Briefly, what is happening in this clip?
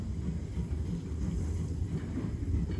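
Peckett 0-4-0ST saddle tank steam locomotive shunting a flat wagon at low speed, heard as a steady low rumble.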